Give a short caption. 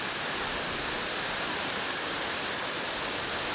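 Waterfall rushing steadily, with a few brief low rumbles underneath.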